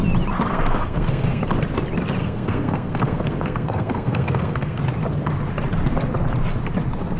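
Several horses walking on stone paving, their hooves clip-clopping in an irregular patter of many strikes.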